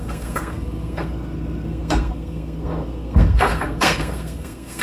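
A door being shut with a sharp thump about three and a half seconds in, amid scattered handling clicks and knocks over a steady low hum.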